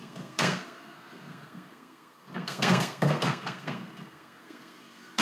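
A storage box being shoved onto a high closet shelf, knocking and scraping against the wood, with a short knock about half a second in and a cluster of knocks around three seconds. A sudden loud bang comes near the end.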